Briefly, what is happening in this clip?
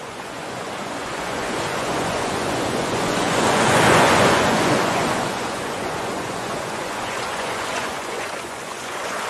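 Ocean surf washing over a rocky shore.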